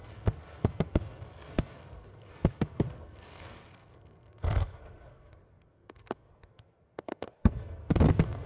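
Aerial fireworks display: shells bursting in rapid, irregular bangs, with a heavier boom about four seconds in. A short lull with a few small pops follows, then a dense cluster of loud bangs near the end that trails off into a fading rumble.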